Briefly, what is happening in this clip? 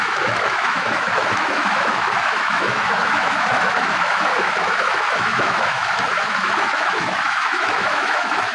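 Stream water running steadily over rocks in a small cascade.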